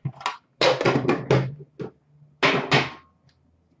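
Metal Upper Deck hockey-card tins being handled and opened: a quick run of about four sharp clacks about a second in, a single click at two seconds, and two more clacks near three seconds.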